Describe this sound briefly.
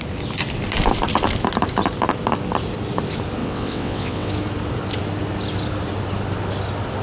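Common grackle at a seed feeder close to the microphone.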